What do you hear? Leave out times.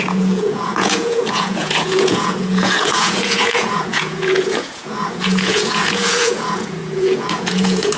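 Hands handling a Louis Vuitton Brazza wallet of monogram canvas and leather, with its fabric dust bag and paper packaging: repeated rustling, crinkling and light taps.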